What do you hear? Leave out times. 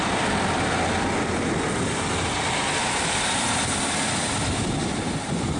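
Class 150 Sprinter diesel multiple unit pulling out and passing close by, its underfloor diesel engines running under power.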